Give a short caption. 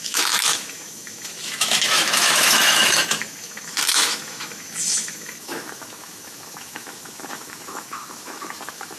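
A pot of clam and mugwort soup boiling.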